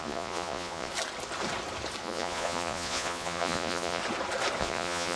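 Front-crawl swimmers splashing through open lake water close by: an irregular run of arm strokes and kicks hitting the surface.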